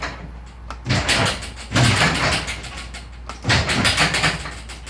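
Chain-drive garage door opener working the sectional door, with uneven bursts of rattling and clunking from the door and its track as it hesitates and fails to close. The hesitation is put down to the door binding for want of proper lubrication.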